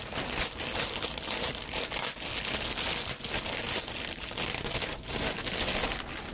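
Crinkling and rustling of a bag, with many small sharp crackles, as a skein of bulky yarn is rummaged for and pulled out of it.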